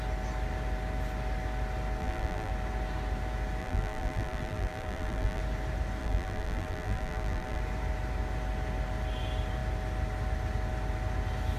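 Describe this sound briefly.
Diesel locomotive engine running steadily: a low rumble with a steady hum over it.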